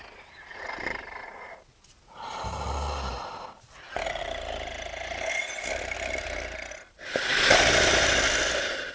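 A large animal snorting and breathing heavily in a string of separate, rough exhalations of different lengths. The loudest is a long, noisy snort about seven seconds in.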